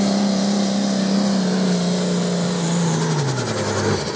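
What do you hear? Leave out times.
A pulling tractor's engine held at full power through a pull.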